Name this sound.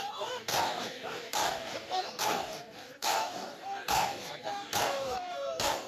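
chest-beating crowd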